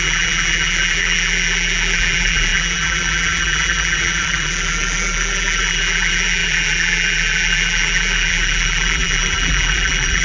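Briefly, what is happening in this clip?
Mini Titan electric RC helicopter heard from its onboard camera: a steady, high-pitched whine of the electric motor and gears over the rotor hum, its tones shifting slightly a few times as the throttle changes.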